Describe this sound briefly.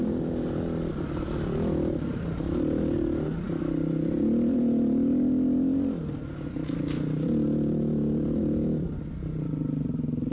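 A 2008 KTM 250 SX-F dirt bike's single-cylinder four-stroke engine, heard up close on the bike, revving up and easing off again and again as it rides a rough dirt trail.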